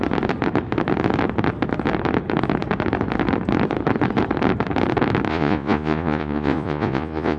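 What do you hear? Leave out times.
Aerial fireworks barrage: a dense, rapid crackle and popping of many shells bursting at once, with no break.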